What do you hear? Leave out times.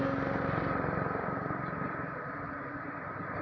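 A motor vehicle approaching and passing along the road.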